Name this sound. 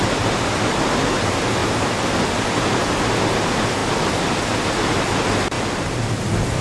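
waterfall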